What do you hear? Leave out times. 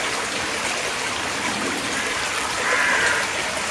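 Shallow stream running and trickling over stones, a steady babble of water.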